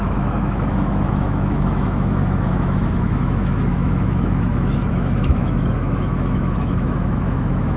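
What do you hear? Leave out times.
A jeep's engine runs steadily under way, a constant low hum over road noise, with a couple of light knocks along the way.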